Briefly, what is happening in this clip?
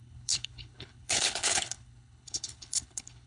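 Polished tumbled stones clicking and clattering against one another as they are handled and picked out of a plastic bowl. The sound comes in short clusters.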